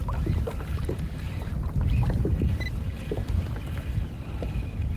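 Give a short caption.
Choppy sea water lapping and slapping against a kayak's hull, with irregular small knocks, over a low rumble of wind on the microphone.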